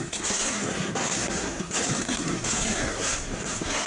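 Footsteps crunching through dry fallen oak leaves at a brisk walk, about two steps a second.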